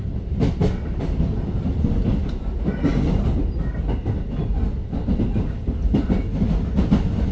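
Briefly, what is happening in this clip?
A moving vehicle's steady low rumble, with irregular rattling clicks and knocks.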